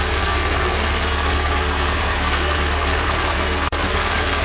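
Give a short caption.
Steyr-Puch 650 TR II air-cooled flat-twin engine with a Monte-Carlo exhaust, starting on its first test run.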